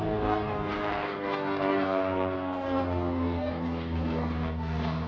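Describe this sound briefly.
DHC-1 Super Chipmunk's piston engine and propeller droning through an aerobatic routine.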